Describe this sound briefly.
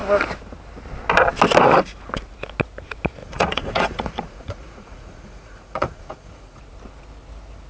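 Handling noise inside a vehicle cab: a string of clicks, taps and rustles.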